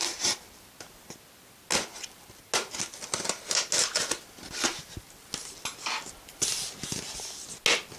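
White polystyrene foam packing being handled and prised apart: scattered scrapes and rustles with a few sharp clicks and snaps, the loudest two near the end.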